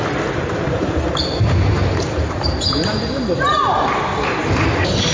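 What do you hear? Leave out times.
Table tennis rallies in a large, echoing sports hall: the ball clicking off bats and table.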